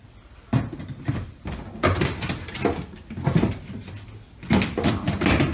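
Irregular knocks, clunks and rustling of objects being handled and shifted, as in rummaging through parts. It starts about half a second in, with the loudest knocks near the end.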